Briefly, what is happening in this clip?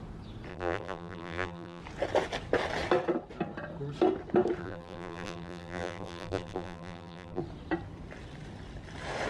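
Steel mounting bar of a manual tyre changer clanking and scraping against an alloy rim and tyre bead as the bead is levered onto the rim.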